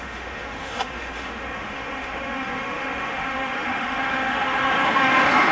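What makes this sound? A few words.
vehicle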